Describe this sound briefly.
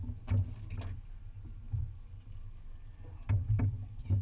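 Sounds aboard a fishing boat on open water: a low rumble that swells and fades.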